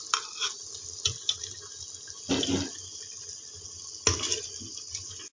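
Yogurt and masala gravy cooking in a metal pressure cooker pot with a steady hiss as a metal ladle stirs it, knocking against the pot a few times.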